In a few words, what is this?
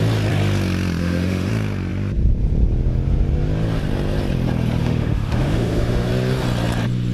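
quad bike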